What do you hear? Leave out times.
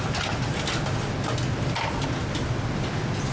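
Scattered clicks, taps and rattles of power-supply cables and the sheet-steel desktop computer case being handled as the power supply unit is worked loose.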